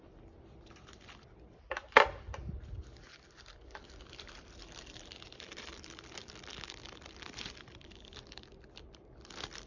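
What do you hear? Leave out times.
Plastic packaging crinkling and tearing as a clamshell blister pack and a plastic bag are handled and opened.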